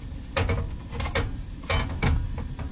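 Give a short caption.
Garlic frying in olive oil in a cast-iron pan.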